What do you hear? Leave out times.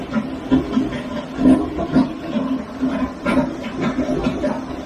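Heavy downpour: a steady rush of rain with many irregular sharp drop hits close by.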